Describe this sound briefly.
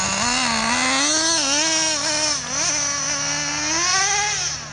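Traxxas Revo 3.3 RC monster truck's small two-stroke nitro engine revving up and down as the truck drives, its whine rising and falling in pitch again and again.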